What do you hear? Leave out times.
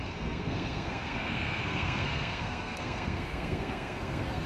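Airbus A319 airliner's jet engines running as it rolls along the runway after landing: a steady rushing jet noise.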